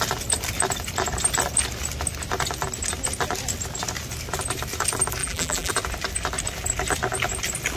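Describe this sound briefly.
Stroller wheels and footsteps crunching along a sandy dirt-and-gravel path: a continuous, irregular run of small crunches and clicks over a low rumble.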